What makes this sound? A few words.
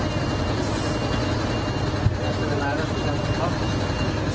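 fire engine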